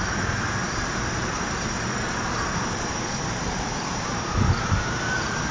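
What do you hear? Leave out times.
Outdoor tornado warning siren wailing in the distance.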